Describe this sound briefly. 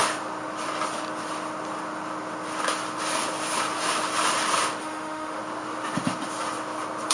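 A cat tearing and chewing at a cardboard box and crumpled brown paper: scattered single scratches and rips.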